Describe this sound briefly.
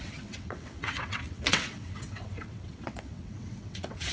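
Handling noises at a wooden table: scattered clicks and rustles as a person sits down and handles a plastic deck box and a card binder.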